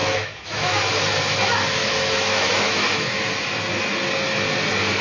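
Electric jet-pump pressure washer running steadily, its motor humming under the hiss of the water spray. The sound drops out briefly about half a second in.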